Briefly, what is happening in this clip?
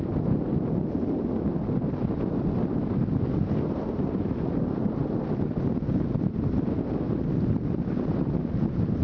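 Steady wind rush over a helmet-mounted GoPro's microphone while riding a Honda VFR750 V4 motorcycle at road speed, with the bike's engine running beneath it.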